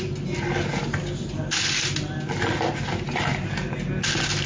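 Small potatoes being set down by hand on parchment paper in a foil-lined baking pan: short crinkling rustles of the paper, the loudest about two seconds in and another near the end, over a steady low hum.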